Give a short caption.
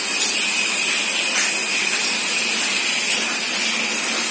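Steady background hiss with a continuous high-pitched whine, starting as the doorstep recording cuts in and holding level throughout.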